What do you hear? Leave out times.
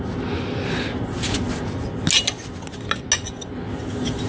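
Small clicks, taps and rustling of a metal model airplane and its clear plastic display stand being handled.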